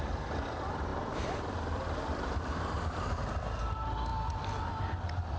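Yamaha XTZ 250 Ténéré's single-cylinder engine running as the bike rolls slowly, heard as a steady low rumble mixed with traffic noise from the surrounding motorcycles.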